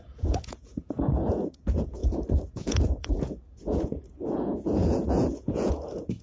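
Close, irregular rustling and scuffing from gloved hands moving over fabric as a person crawls on all fours, a string of short noisy bursts about half a second each with a few sharp clicks of the phone being handled.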